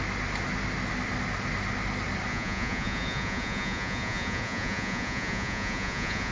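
Floor-standing air conditioner's indoor unit running: a steady hum and rush of air from its blower fan.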